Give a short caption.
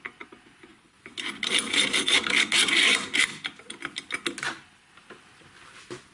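Metal parts being handled on a wooden workbench: steel mounting plates and bolts clinking, knocking and scraping.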